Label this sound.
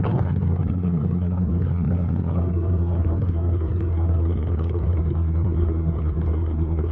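motorcycle engine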